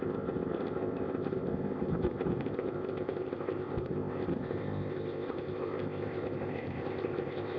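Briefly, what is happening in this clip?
Wind and road noise on a camera riding on a road bicycle at speed: a steady rumble with scattered sharp clicks and knocks.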